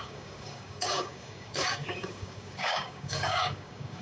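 Spatula stirring finely chopped cabbage and carrots in a nonstick kadhai: a scraping swish with each stroke, about five strokes at uneven intervals.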